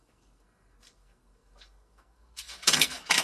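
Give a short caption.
A door being opened and shut: a few sharp clicks and knocks.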